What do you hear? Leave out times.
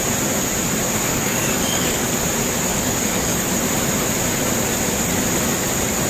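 Fast river rapids rushing steadily, with a continuous high-pitched drone of insects above it.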